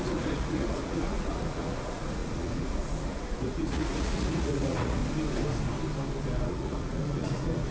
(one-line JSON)
{"title": "Alt-Urfahr, Linz, Österreich - golden pub", "date": "2015-01-02 20:52:00", "description": "golden pub, linz-urfahr", "latitude": "48.31", "longitude": "14.28", "altitude": "270", "timezone": "Europe/Vienna"}